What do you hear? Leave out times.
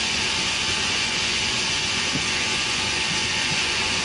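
Sawmill band saw running with a steady hissing whine.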